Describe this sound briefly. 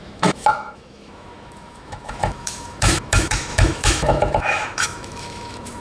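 Pots, pans and utensils clanking in scattered short knocks on a gas hob.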